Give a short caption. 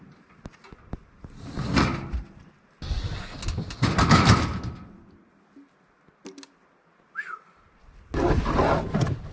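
Logs being pulled off a metal trailer bed: rough wood scraping and sliding along the metal.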